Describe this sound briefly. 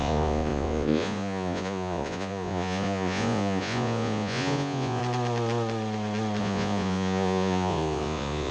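Yamaha dirt bike engine under way, its revs rising and falling with the throttle, with sharp knocks and clatter from the rocky trail under the bike.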